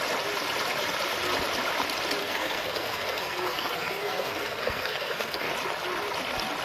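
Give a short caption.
Steady rushing noise of flood water flowing fast, heard in three separate shots. It is loudest in the long middle stretch and dips briefly at each change of shot.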